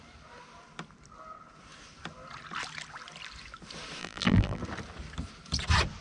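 Heavy thumps of boots stomping on a bass boat's front deck, two loud ones about a second and a half apart in the second half, as the angler sets the hook and braces against a fish; a few faint clicks come before.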